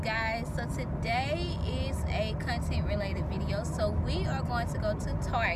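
A steady low rumble of a car running, heard inside the cabin under a woman talking.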